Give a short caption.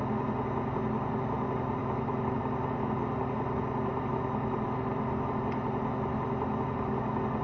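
T-72 tank's V12 diesel engine running steadily, heard from on the tank.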